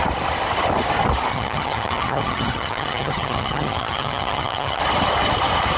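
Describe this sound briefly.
Howrah–Haldia suburban electric local train running along the track, its wheels clacking over rail joints above a steady rumble.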